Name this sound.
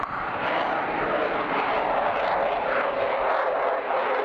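jet engine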